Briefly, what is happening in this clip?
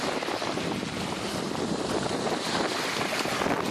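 Wind buffeting the microphone, with waves breaking on the shore underneath.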